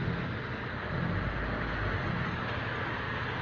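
Car carrier truck's engine running steadily at idle, a continuous low hum under an even mechanical noise.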